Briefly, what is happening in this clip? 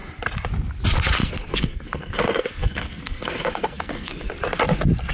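Footsteps crunching on dry, gravelly ground: irregular scuffs and crunches of a person walking, with a few sharper knocks.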